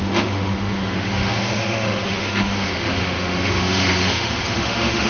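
Snowmobile engines running with a steady drone. About three and a half seconds in, a louder hiss joins as a snowmobile comes close.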